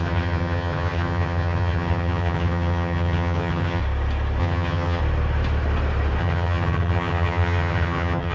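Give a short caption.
The CAT C15 diesel engine of a 2006 Peterbilt 379 running steadily at low revs while the truck reverses, a deep constant drone.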